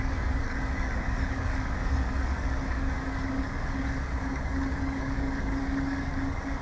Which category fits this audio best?
Soundscapes > Nature